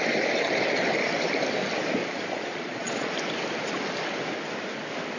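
River water rushing over rocks, a steady hiss that eases off somewhat over the first couple of seconds.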